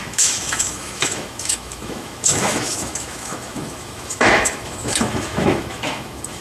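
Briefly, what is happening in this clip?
A few light knocks and clicks.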